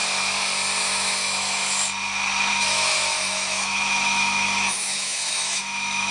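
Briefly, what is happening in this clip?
Electric bench motor running with a knife blade held against its spinning wheel: a steady motor hum under a continuous rubbing, grinding hiss as the steel is worked. The grinding dips briefly a few times in the later part as the blade is lifted and repositioned.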